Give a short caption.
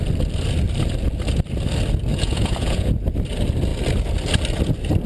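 Steady low rumble of wind buffeting the camera microphone and knobby tyres running over a dirt and gravel trail as a downhill mountain bike descends at speed, with small knocks and rattles over the bumps.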